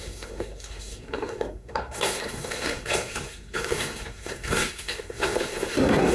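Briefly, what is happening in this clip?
Soft, irregular rustling, clicks and scrapes of things being handled and packed.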